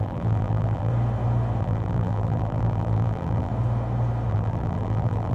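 Steady low machine hum with a soft, even rushing noise, unchanging throughout.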